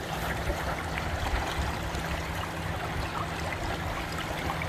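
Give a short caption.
Water rushing and gurgling alongside a moving boat in the tidal current, over a steady low hum.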